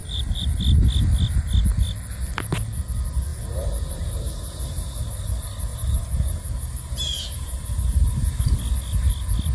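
Insects chirping in an even, rapid pulse of about five chirps a second, which stop after a couple of seconds and start again near the end, over a low, uneven rumble.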